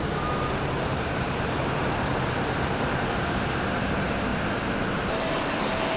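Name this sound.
pushback tug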